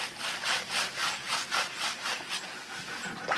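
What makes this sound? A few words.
dog scrubbing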